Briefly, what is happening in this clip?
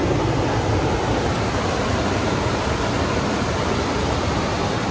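Steady rush of a waterfall, an even, unbroken noise of falling water.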